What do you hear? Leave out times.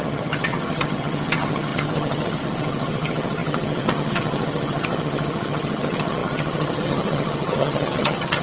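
A small engine running steadily at an unchanging pitch, with scattered splashing from fish thrashing in a net in shallow water.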